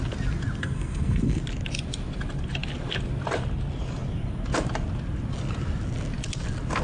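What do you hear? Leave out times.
Outdoor ambience: a steady low rumble with scattered sharp clicks.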